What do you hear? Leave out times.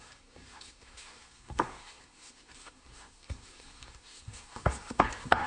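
Silicone spatula working a thick ricotta, egg yolk and semolina dough in a glass bowl: scattered scrapes and soft knocks against the glass.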